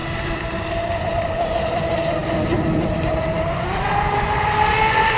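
Electric motors of a twin-motor radio-controlled speedboat whining steadily at part throttle. Their pitch sags a little, then rises about three and a half seconds in as the throttle is opened.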